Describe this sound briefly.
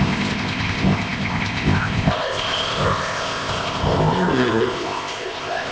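Small two-stroke moped engines running on the road in several cut-together stretches, the pitch climbing slowly as a moped picks up speed.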